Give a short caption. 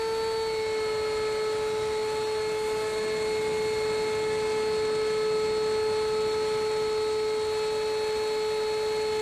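Radio-controlled L-39 Albatros model jet's ducted-fan power unit whining steadily in flight, heard from on board.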